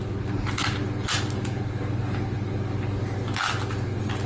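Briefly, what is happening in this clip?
Plastic Rubik's Cube layers being turned by hand, giving short, sharp clacks at irregular intervals.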